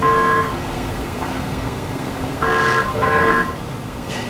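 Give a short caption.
Telephone ringback tone.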